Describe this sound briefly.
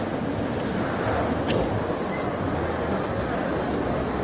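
Steady city street traffic noise at night.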